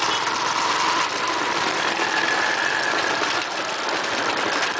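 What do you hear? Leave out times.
Yamaha FZ16's single-cylinder four-stroke engine running while riding, its pitch rising and falling several times with the throttle, over a steady rush of wind and road noise.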